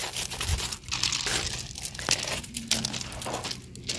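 Crunching footsteps on loose ground, about one step a second, with crackly rustling between them.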